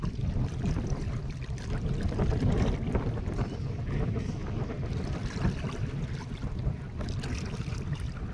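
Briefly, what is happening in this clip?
Wind buffeting the microphone outdoors by the sea: a low, gusting rumble that rises and falls constantly, with no pitch to it.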